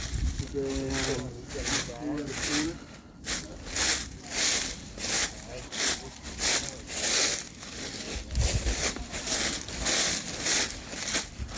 Sound effects > Human sounds and actions
FEETHmn-Samsung Galaxy Smartphone, CU Footsteps, Leaves Nicholas Judy TDC
Footsteps on leaves. Recorded at Hanover Pines Christmas Tree Farm. Some indistinct vocals in background.
leaf, footsteps, rustle, leaves, Phone-recording, foley